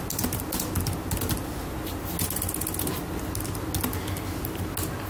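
Typing on a computer keyboard: a run of key clicks at an uneven pace, with short pauses between bursts of keystrokes.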